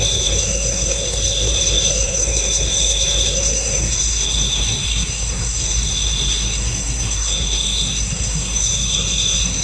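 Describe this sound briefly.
Amazon rainforest insects.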